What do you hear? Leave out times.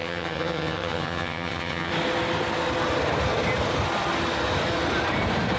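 Steady engine hum.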